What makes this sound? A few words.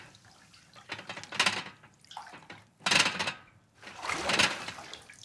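bathwater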